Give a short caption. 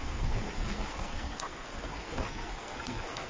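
Small waves lapping at a rocky lake shore, with a low rumble of wind on the microphone and a few faint ticks.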